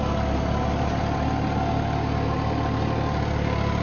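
New Holland 3630 tractor's diesel engine running steadily under load as it pulls a rotary super seeder through tilled soil.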